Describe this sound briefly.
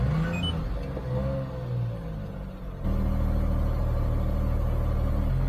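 Supercharged Daihatsu Hijet mini-truck engine, heard from inside the cab, revving up and down.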